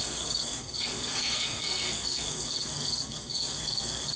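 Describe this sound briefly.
Insects chirping.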